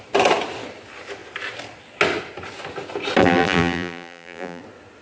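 Hard plastic knocks and clicks from handling the Chevrolet Celta's tail-light bulb-holder board and lamp housing as it is pushed into place. Three sharp knocks, the loudest about three and a half seconds in.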